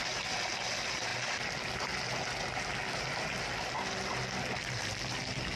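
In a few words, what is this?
frying fish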